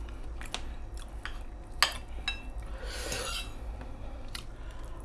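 Metal fork clinking and scraping against a ceramic plate of braised pork ribs: a handful of separate clinks, with a short soft rustle about three seconds in.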